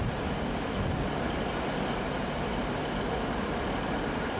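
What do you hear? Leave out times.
Train running with a steady rumble.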